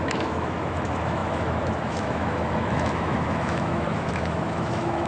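Steady outdoor background rumble and hiss, with a few faint short high chirps or clicks scattered through it and a faint steady hum joining in past the midpoint.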